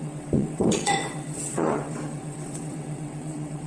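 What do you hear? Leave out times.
Kitchen dishes clinking and knocking against each other and the tabletop.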